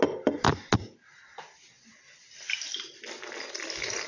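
A few sharp knocks in the first second as a glass bottle of water is handled, then from about three seconds in, a steady rush of water pouring out of the upturned glass bottle in a swirling vortex into a mouth.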